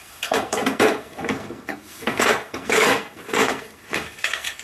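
Hard objects being handled: a run of irregular clatters, knocks and scrapes.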